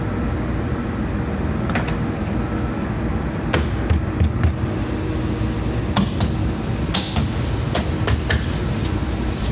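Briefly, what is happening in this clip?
Door trim panel of an Infiniti G37 being pressed onto the door, its plastic retaining clips and the panel clicking and knocking as they seat. Many sharp clicks come in irregular clusters over a steady low hum.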